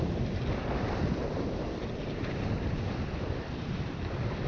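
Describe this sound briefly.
Strong wind buffeting an action camera's microphone over the rush and hiss of water streaming past a windsurf board planing at speed.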